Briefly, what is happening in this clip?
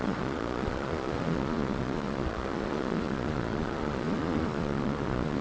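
Steady rushing roar of white-water rapids in a mountain river.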